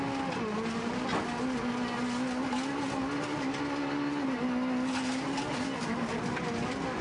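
Rally car engine running hard at high revs, heard from inside the cockpit. The note holds fairly steady with brief dips as the driver lifts or shifts, over heavy road and wind noise, with a couple of sharp clicks.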